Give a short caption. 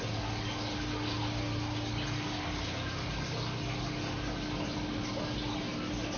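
Aquarium water pump running with a steady hum over the even wash of circulating water.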